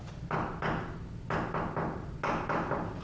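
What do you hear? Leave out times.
Chalk on a blackboard as lines are drawn.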